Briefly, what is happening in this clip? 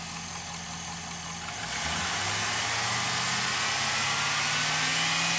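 Car engine idling.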